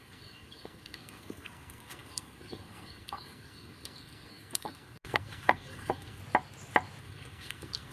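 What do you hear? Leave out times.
Sharp knocks and taps as hands work flour in a glass mixing bowl, the hand striking against the glass.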